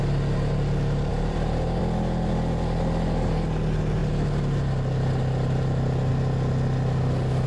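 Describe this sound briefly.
Polaris Sportsman 570 ATV's single-cylinder engine running steadily under way.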